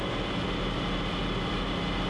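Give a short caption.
John Deere 4020 tractor engine running steadily while driving, heard from inside the cab.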